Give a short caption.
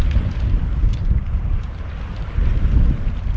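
Wind buffeting the microphone in a steady low rumble.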